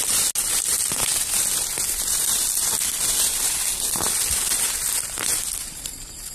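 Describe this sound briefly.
Clumps of plants pulled up by a gloved hand: rustling leaves, crackling dry litter and snapping roots tearing out of the soil.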